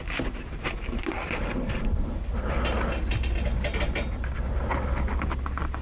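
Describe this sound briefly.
Hands fitting blocks of polyurethane foam and double-sided tape into a Royal Saturn typewriter's body shell: soft rustling and crinkling with scattered clicks and taps.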